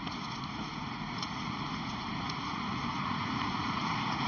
Sound effects > Vehicles
car ppassing 17
Sound of a car passing by in wet, cool weather, with winter tires on the car. Recorded using a mobile phone microphone, Motorola Moto G73. Recording location: Hervanta, Finland. Recorded for a project assignment in a sound processing course.
vehicle, car, drive